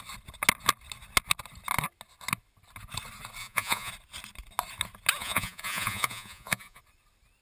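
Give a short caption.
Kayak handling noises: irregular knocks, rustles and water sloshing against the hull, coming in two busy stretches with a quieter pause between.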